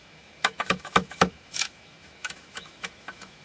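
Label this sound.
power tool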